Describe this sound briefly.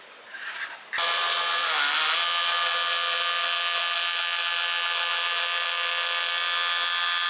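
Small thermal label printer printing a sticker.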